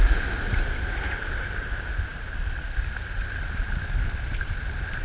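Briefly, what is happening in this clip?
Small waves washing in over a pebble beach, rising and falling, with wind rumbling on the microphone.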